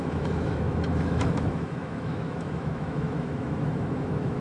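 Steady engine and tyre noise of a car driving along a road, heard from inside the cabin.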